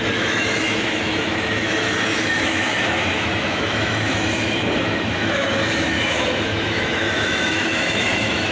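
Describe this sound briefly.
Double-stack intermodal container cars of a freight train rolling past at close range, a steady loud rumble and rattle of steel wheels on the rails, with thin high wheel squeals coming and going.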